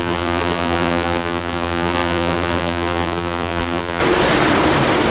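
Water running over a small rock ledge into a pool makes a steady rushing noise, with brighter high-pitched patches coming and going every second or so.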